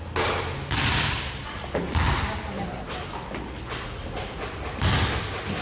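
A basketball thudding on a wooden gym floor: three loud bounces, about a second, two seconds and five seconds in, with lighter knocks between. Each one rings on in the echo of the large hall.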